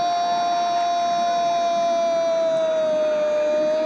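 Brazilian TV football commentator's long drawn-out goal cry, 'gooool', held as one unbroken shouted note. The pitch sags slightly and rises again near the end.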